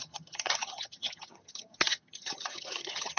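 Foil wrapper of a trading-card pack being torn open and crinkled by hand: a run of crackling rustles with a sharp snap just past the halfway point, and a dense stretch of crinkling near the end.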